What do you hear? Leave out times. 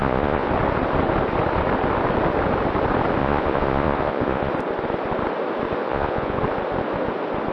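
Steady rush of airflow over the microphone of an onboard camera on a Mini Talon RC plane in flight, with a faint steady whine from its Sunnysky 2212 brushless motor and propeller underneath.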